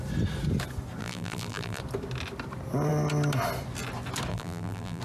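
Scattered light clicks and taps of plastic engine-bay parts being handled, with a brief hummed voice about two and a half seconds in.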